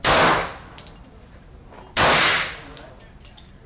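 .40-calibre pistol fired twice, about two seconds apart, each shot echoing briefly under the covered firing line; a third shot begins at the very end.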